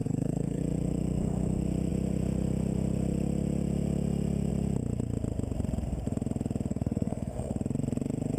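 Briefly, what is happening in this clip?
KTM 450 EXC four-stroke single-cylinder dirt bike engine, heard close up under load, its revs rising and dropping again and again as the throttle opens and closes.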